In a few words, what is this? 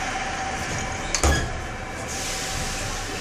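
metro doors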